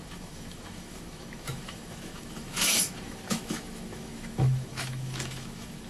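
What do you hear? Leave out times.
Eating sounds: wooden chopsticks clicking and scraping against a plastic bento tray, with chewing.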